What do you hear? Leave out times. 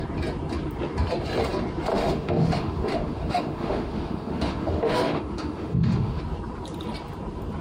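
Fingers scraping the last of the dal around a metal plate, with soft mouth smacks from eating by hand. Faint, with a few small clicks and smacks.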